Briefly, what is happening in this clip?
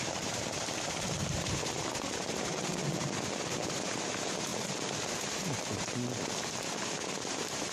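Rain falling steadily, an even hiss of drops hitting the surfaces around.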